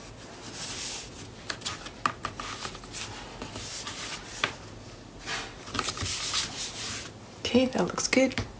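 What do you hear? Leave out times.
Paper and cardstock being handled: irregular rustling and rubbing strokes with a few sharp taps.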